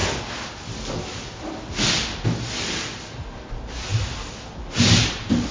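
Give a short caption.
Thin foam flooring underlayment rustling and swishing as hands smooth and press it flat against the floor. It comes in several swells.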